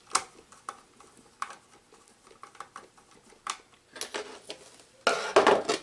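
Screwdriver and wire working at the screw terminals of a 24 V DC power supply: a run of small metallic clicks and taps, then a louder rustle of wire about five and a half seconds in.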